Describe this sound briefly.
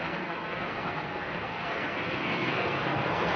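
Freight train passing close by.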